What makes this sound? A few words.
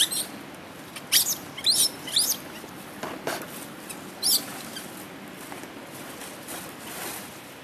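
monkey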